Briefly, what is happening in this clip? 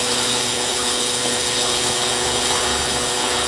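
AC TIG welding arc on cast aluminum, a steady electric buzz with a high hiss. It runs unbroken, with the arc held on the whole time.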